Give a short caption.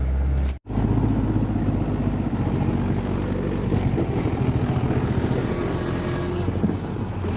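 Mahindra Arjun 605 tractor's diesel engine working under a heavy load of two sugarcane trailers, about 35 tonnes, its revs rising and falling several times.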